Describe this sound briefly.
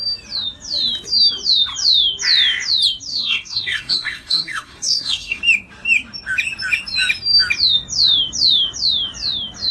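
A black icterid blackbird.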